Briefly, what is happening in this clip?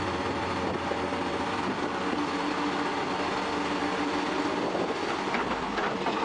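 Caterpillar 345C hydraulic excavator working hard under load as it drags a mired crawler dozer out of mud and water: a steady diesel engine and hydraulic whine with metallic clanking and squealing.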